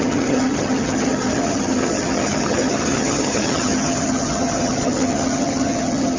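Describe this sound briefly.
Tractor-powered wheat thresher running steadily.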